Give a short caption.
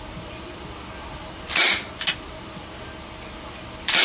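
HFC HG132 gas airsoft revolver fired double action through a chronograph.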